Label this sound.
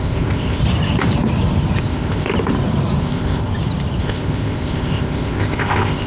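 hoe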